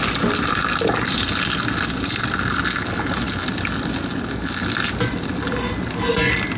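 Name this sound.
kitchen utensils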